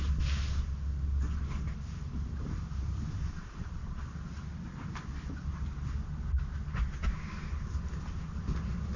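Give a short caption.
A cat purring.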